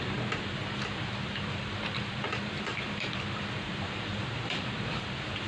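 A metal spoon clicking and scraping against a glass baking dish while fish is served out of it: scattered, irregular sharp clicks, several close together in the middle, over a steady low hum.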